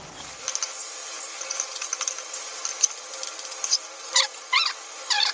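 Liquid poured into an aluminium pot of marinated fish pieces, then a metal spoon stirring and scraping the pot. Near the end the spoon squeaks four times against the metal, about half a second apart.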